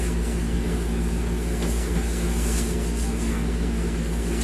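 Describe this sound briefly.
Steady low hum of a wall-mounted air conditioner running.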